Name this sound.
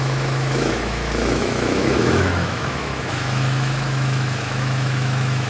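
engine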